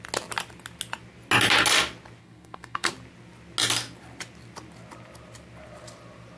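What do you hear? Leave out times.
Slime and its small plastic containers being handled: scattered sharp clicks and taps, and crackling, popping bursts from slime being squeezed and stretched.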